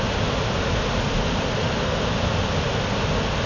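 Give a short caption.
Water gushing out through a dam's sluice shutter and churning into the stone channel below.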